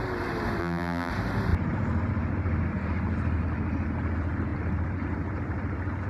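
A boat's motor running steadily under a rushing wash of water and wind on the microphone. About two seconds in the sound changes abruptly: the hiss drops away and a steadier low engine hum takes over.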